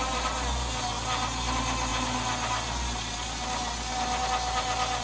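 Oliver 77 tractor engine running steadily as it belt-drives a sawmill's large circular saw. The engine's low pulse swells and eases every second or two under a steady high whine from the spinning blade and belt.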